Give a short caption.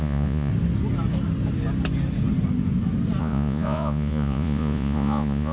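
A steady low rumble like a running engine, with a few sharp clicks.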